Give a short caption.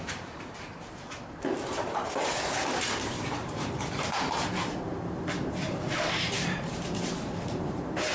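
Irregular clunks, knocks and scrapes of tools and objects being handled, set down and moved about in a garage workshop, with no power tool running.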